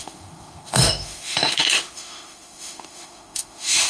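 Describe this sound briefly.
Small steel fixings clinking against a Pragmasis Torc Mega steel ground anchor plate.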